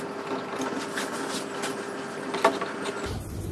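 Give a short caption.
Small irregular clicks and scratches of a thin metal spudger picking dust out of a laptop key socket, over a faint steady hum.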